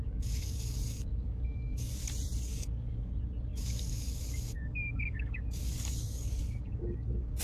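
Small metal trowel scraping through fine sand in five strokes, each under a second and about two seconds apart, as it traces lines; the last stroke is shorter and sharper.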